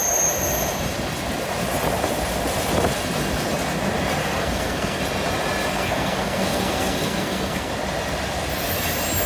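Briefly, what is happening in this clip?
Freight cars rolling past close by, steel wheels rumbling and clacking along the rail, with thin high wheel squeals coming and going as the train takes the curve.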